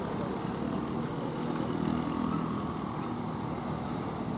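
Heavy truck's diesel engine running steadily as it climbs a steep grade.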